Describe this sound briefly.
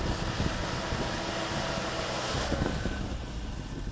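Kubota compact tractor's diesel engine and the air-blast fan of its trailed orchard sprayer running as the rig approaches, growing steadily louder, with a rushing hiss of air and spray on top of the engine hum.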